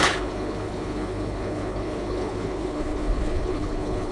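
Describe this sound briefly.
Industrial sewing machine stitching in three short runs.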